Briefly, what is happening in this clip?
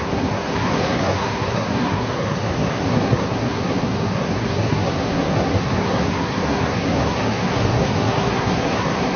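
Ocean surf breaking and washing up a sandy, rocky shore, a steady rush of waves.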